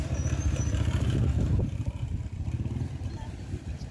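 TVS motorcycle's engine running with a low rumble as the bike rides along. It is loudest in the first two seconds and eases off after that, as the bike slows.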